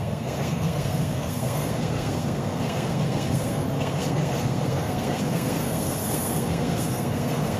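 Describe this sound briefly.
Seoul Subway Line 7 electric train coming across a river rail bridge.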